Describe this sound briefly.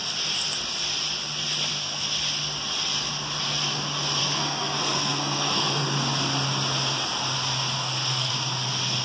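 A steady chorus of night insects trilling in an even pulse.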